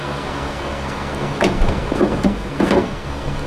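Clicks and light knocks of hands working among the wires and connectors under a car's dashboard, a cluster of them about one and a half to two and a half seconds in, over a steady low hum.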